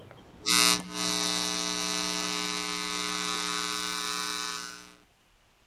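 Steady electrical buzz, a hum with many evenly spaced overtones, coming in about a second in with a short louder onset and cutting out after about five seconds.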